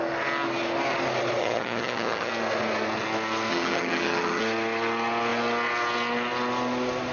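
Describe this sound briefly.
Historic racing car engines at high revs as cars pass one after another, from a single-seater Formula 1 car to GT cars. The pitch climbs through the gears and drops on the downshifts, and the sound changes abruptly a few times as one car gives way to the next.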